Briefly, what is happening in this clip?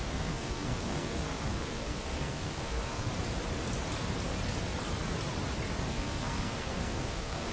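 Water running and dripping from a soaked cloth towel as it is wrung out hard by hand over a container of water: a steady trickle.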